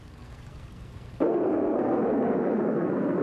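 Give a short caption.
Solid-propellant rocket motor of an Army Sergeant missile firing.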